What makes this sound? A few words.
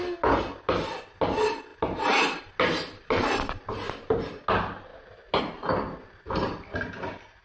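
scraping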